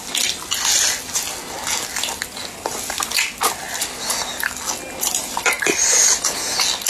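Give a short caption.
Close-miked eating: chewing and biting mouth sounds, with chopsticks clicking against a plate. Many short, irregular clicks and smacks follow one another.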